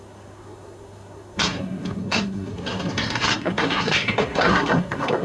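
Pickaxes striking and chipping rock: a dense, irregular run of sharp clinking blows that begins suddenly about a second in, after a faint hum.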